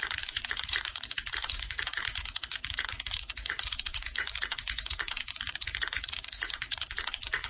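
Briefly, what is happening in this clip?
Typing on a stock Keychron Q2, a 65% aluminium-cased mechanical keyboard with a steel plate, gasket mount, factory-lubed Gateron G Pro Red linear switches and PBT keycaps. The keystrokes come quickly, with a few brief pauses. The sound is thin and higher pitched, with no spring ping or leaf ping, and there is some obvious spacebar rattle.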